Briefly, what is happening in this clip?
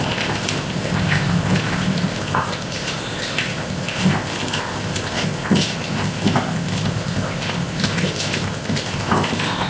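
Many mice scurrying over a plastic bucket trap and wooden ramps: a steady patter and scrabble of small claws, with scattered sharp clicks and knocks as the cardboard lid tips under them, and a low hum underneath.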